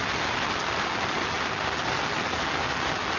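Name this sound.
rain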